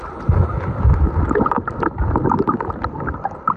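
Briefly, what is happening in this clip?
Snowmelt stream rushing over rocks below a waterfall.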